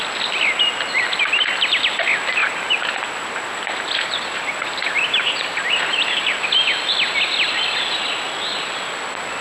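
Small birds chirping in a busy scatter of short high notes that thin out near the end, with a single sharp click shortly before the end. A faint steady high tone runs underneath.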